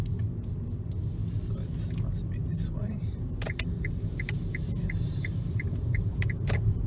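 Low, steady road and tyre rumble heard inside the cabin of a 2012 Nissan Leaf electric car as it drives through a roundabout. About halfway through, a turn indicator ticks evenly, about three ticks a second, for some three seconds.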